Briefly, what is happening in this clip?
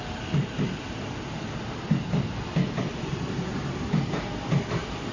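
E233-6000 series electric train gathering speed along a station platform.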